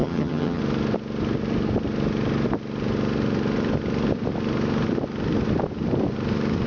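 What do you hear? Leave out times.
Engine of a narrow longtail river boat running steadily under way, an even hum, with wind gusting on the microphone.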